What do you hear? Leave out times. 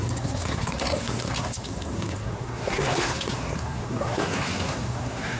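Boots wading through shallow, ice-strewn flood water.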